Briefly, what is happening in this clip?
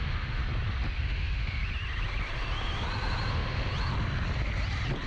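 Heavy wind buffeting on the onboard camera's microphone as a LOSI Promoto MX electric RC motocross bike rides over dirt and grass. The bike's electric motor whines faintly underneath, its pitch rising and falling with the throttle.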